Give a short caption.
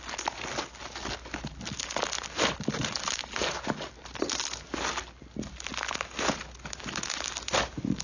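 Red slime kneaded and squeezed by hand, giving a dense, irregular run of small clicks and crackles.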